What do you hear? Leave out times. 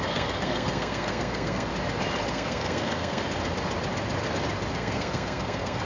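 Steady rumble of a passenger train moving slowly through a railway yard.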